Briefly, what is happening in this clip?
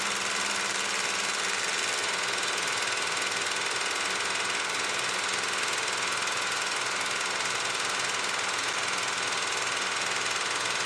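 Milling machine running a fly cutter fitted with a left-hand turning tool, cutting across the face of steel flat-bar blanks.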